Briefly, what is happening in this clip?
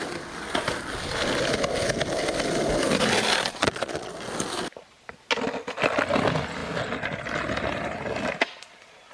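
Skateboard wheels rolling on pavement, with the sharp clacks of the board popping and landing. The rolling cuts off suddenly several times as one clip gives way to the next.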